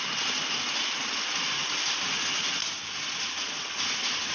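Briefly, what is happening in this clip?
Automatic lathe running steadily, a continuous mechanical machine noise.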